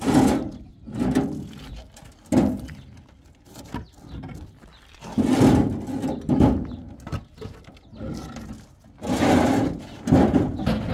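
Hollow concrete blocks being handled as they are unloaded from a truck bed: irregular knocks and scrapes of block against block.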